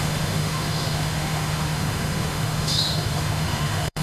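Steady outdoor background with a low hum, and two faint, short bird chirps, one about a second in and one about three seconds in.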